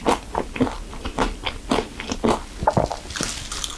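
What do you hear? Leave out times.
Biting into and chewing crisp fried cannoli shells: a dense, irregular run of sharp crunches and crackles.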